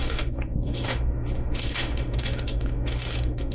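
Packaging being handled close to the microphone: a dense, irregular run of short crinkling and rustling crackles from plastic and paper.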